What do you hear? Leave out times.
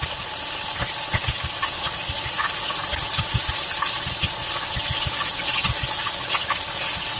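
Tofu blocks deep-frying in hot oil in a pan.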